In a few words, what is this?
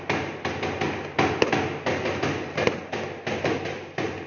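fireworks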